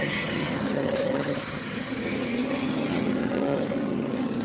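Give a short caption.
Several old motorcycles with straight-pipe exhausts running loudly, revved up one after another as each pulls away, their engine pitch rising in repeated climbs.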